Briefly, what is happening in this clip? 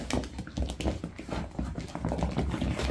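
Toy poodle puppies' claws clicking and pattering on a tiled floor as they move about, in short irregular taps.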